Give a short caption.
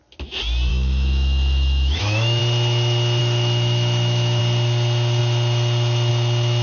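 E-bike hub motor driven by a 1000 W sine-wave controller, spinning with no load.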